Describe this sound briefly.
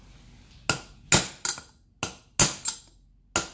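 Hammer blows on a Ducati 900SS cylinder head, knocking out a cam bearing: many sharp metallic taps with a ringing tone.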